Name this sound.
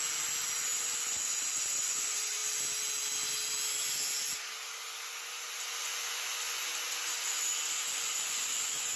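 angle grinder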